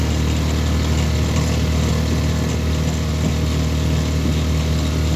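Steady engine drone of the open-sided vehicle being ridden in, a strong low hum that holds even throughout, heard from inside. A brief scratchy rustle near the end.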